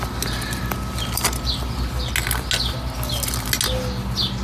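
Birds chirping again and again in short, quick falling chirps, with a few sharp clicks and a low steady hum underneath.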